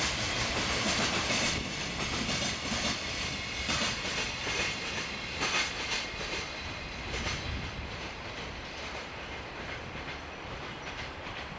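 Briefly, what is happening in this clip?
Container freight train wagons rolling past, a steady rumble of wheels on rail with clicking over the rail joints.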